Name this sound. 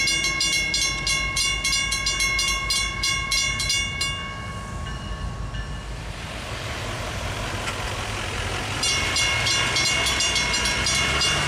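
crossing bell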